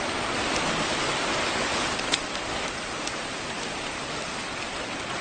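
Small, shallow mountain stream running over stones: a steady, even rushing hiss. A single sharp click about halfway through.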